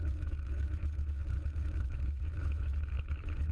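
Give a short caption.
Steady low rumble of wind buffeting and trail vibration on a bike-mounted action camera as a mountain bike rolls along a dirt trail.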